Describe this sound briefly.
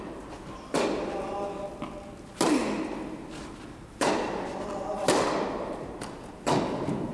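Tennis ball struck back and forth with rackets in a rally.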